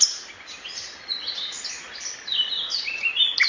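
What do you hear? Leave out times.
A nightingale singing in separate phrases of rapid repeated notes and fast rattling trills, with short pauses between them.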